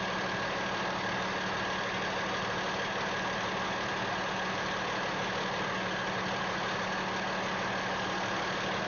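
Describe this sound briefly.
Steady engine and cab noise of a fire truck rolling slowly, heard from inside the cab.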